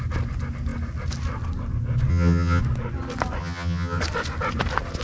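A vizsla dog panting on a hike, with short crunching clicks from steps on the trail.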